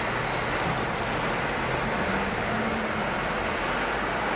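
Hong Kong double-decker tram running along street track, heard from on board: a steady rumble of wheels and motor mixed with the noise of nearby road traffic, including a bus alongside.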